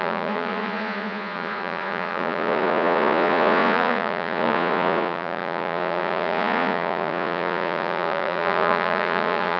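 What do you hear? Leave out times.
Quadcopter's electric motors and propellers buzzing in flight, heard from the camera on board, the pitch rising and falling as the throttle changes, over a steady rushing noise.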